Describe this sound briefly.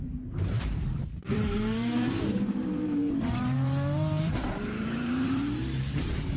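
An engine revving up and down several times.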